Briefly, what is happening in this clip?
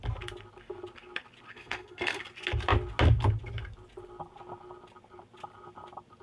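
Scattered knocks and thuds of objects being handled, in three clusters.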